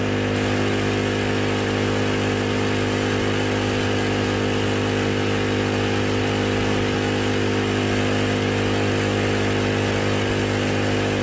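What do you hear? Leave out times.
Champion portable generator's single-cylinder engine running steadily.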